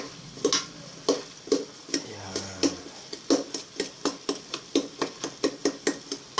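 Metal spoon clinking against the side and bottom of an aluminium pot as chicken pieces and a chicken bouillon cube are stirred, in light, quick clinks about three a second.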